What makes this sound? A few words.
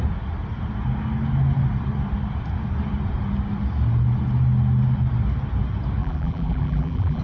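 vehicle engine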